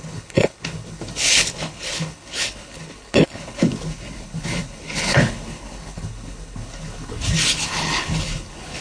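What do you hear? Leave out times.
Hands handling a wooden birdcage and its white feeding dish: scattered rustles, scrapes and clicks.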